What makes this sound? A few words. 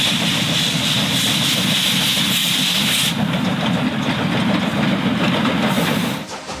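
steam locomotive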